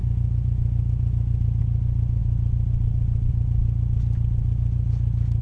Subaru Impreza STI start from idling